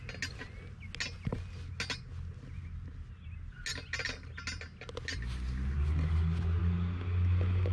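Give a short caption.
A metal sod plug cutter driven into dry soil by foot and worked back and forth: repeated clinks, knocks and gritty scrapes of metal against dirt.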